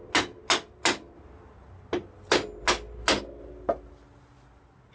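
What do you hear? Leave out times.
Hammer blows driving a motorcycle's rear wheel spindle through the hub and swing arm: one strike.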